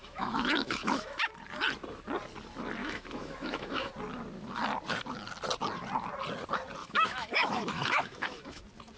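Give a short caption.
Two cocker spaniel puppies play-fighting, growling and yapping at each other.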